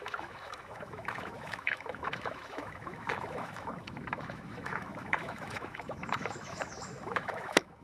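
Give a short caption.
Kayak paddle strokes on calm water: the blades dipping, splashing and dripping in an irregular patter.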